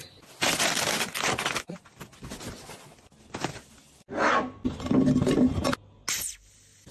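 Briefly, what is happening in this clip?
Several handling sounds in turn.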